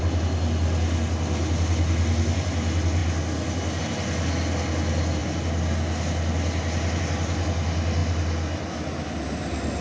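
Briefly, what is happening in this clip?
Loaded freight train rolling past.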